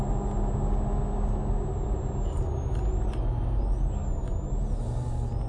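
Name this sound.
car engine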